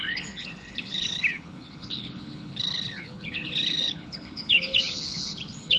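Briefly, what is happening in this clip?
A chorus of several songbirds singing at daybreak, their chirps and warbled phrases overlapping.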